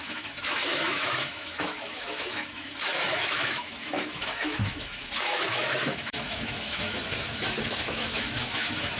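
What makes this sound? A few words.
water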